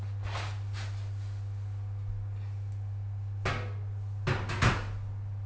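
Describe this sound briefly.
Metal knocks and scrapes of a loaf tin and oven shelf as the tin is set into an open oven, with the oven door being handled, over a steady low hum.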